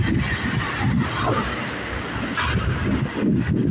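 Wind buffeting a phone microphone while riding a bicycle: an uneven low rumble that swells and fades in gusts.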